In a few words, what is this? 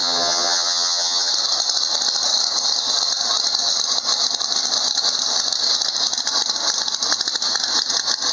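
car engine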